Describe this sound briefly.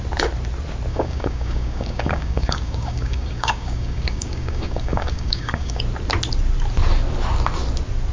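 Close-miked eating of ice cream.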